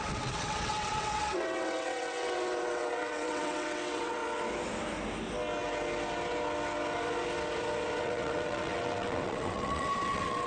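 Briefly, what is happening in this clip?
A freight train led by a Kansas City Southern GE ES44AC diesel locomotive approaches with a growing rumble of engines and wheels.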